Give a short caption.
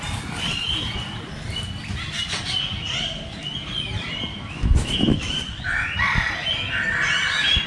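Several birds chirping and calling, short notes and quick sliding whistles coming and going, over a steady low rumble.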